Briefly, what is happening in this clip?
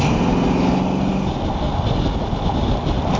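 Car driving with wind buffeting a hood-mounted camera's microphone over a steady rumble of engine and road noise.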